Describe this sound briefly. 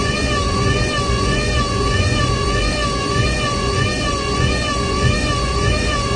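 Hoover front-loading washing machine's motor turning a drum loaded with a wet carpet.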